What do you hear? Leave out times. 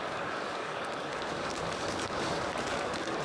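Steady rushing noise of an airliner's jet engines at the airport, even in level throughout, with faint scattered ticks above it.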